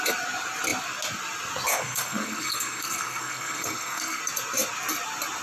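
Light, irregular metallic clicks and taps of a motorcycle piston ring being pushed by hand into the cylinder bore, to seat it for an end-gap check. The sharpest click comes just after two seconds in.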